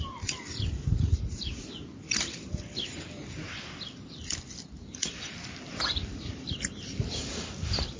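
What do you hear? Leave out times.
Hand pruning shears snipping dry bramble twigs.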